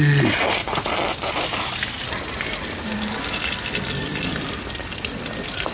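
A hand tool digging and scraping in dry soil, a dense run of small crackles and scrapes among rustling plants. A brief vocal sound comes right at the start.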